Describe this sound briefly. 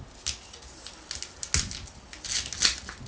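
Paper wrapper of a baseball card pack being torn open and pulled apart by hand: irregular crinkling and tearing crackles.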